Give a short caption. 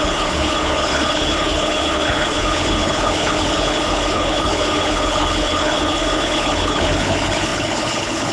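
Multi-spindle drilling machine running with a steady mechanical hum carrying several steady tones.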